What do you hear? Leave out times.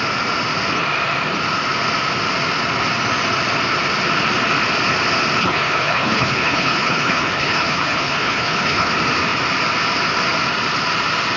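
Kymco Agility City 125 scooter's single-cylinder engine running at a steady cruising speed, with a steady whine and wind and road noise on the helmet-mounted action camera.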